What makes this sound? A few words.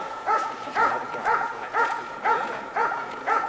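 dog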